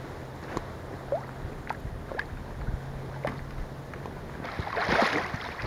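Light scattered clicks of a spinning reel and metal spoon lure being handled over a faint steady background hum; near the end a louder rustle of clothing as the camera is moved, then a brief low vocal hum.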